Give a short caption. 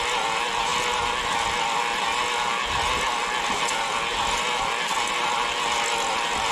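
Electric mountain bike climbing a concrete track: a steady motor whine over tyre hiss.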